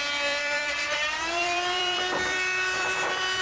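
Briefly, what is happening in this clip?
Electric power saw running continuously and cutting wood.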